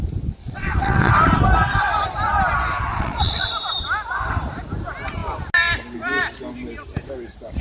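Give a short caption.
Footballers shouting and calling to each other across the pitch in several bursts, over low wind rumble on the microphone.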